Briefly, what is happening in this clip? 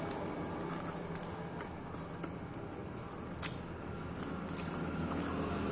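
Close-miked chewing of fried rice-stuffed mussel (kallumakkaya): soft, wet mouth sounds, with a few sharp clicks.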